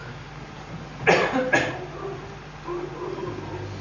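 A man coughing twice into his hand: two short coughs about half a second apart.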